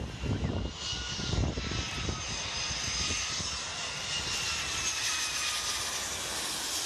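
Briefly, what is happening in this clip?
Boeing 757 jet airliner passing low overhead on final approach, its engines whining and rushing.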